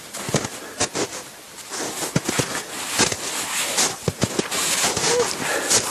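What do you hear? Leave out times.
Snow crunching in irregular crackles and clicks as a small child crawls on hands and knees up a snowy slope.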